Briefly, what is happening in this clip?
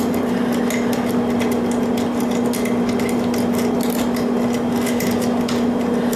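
Bogota multi-pin rake scraping and ticking against the pins in a brass Fraim pin-tumbler padlock under tension.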